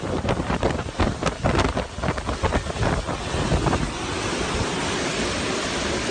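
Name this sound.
wind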